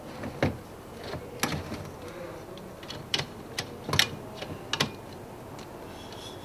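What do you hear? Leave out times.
Several sharp clicks and knocks as the Skoda Superb's factory navigation radio is pulled out of its dash slot by hand, its metal case knocking against the mounting frame.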